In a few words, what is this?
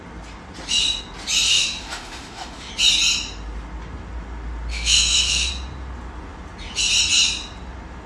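parrot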